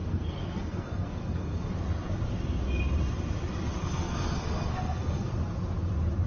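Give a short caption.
Road traffic with vehicle horns: several short horn toots scattered through, over a steady low vehicle rumble.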